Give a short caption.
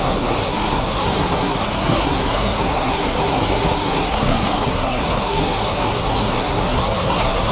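Steady rushing of stream water tumbling over rocks.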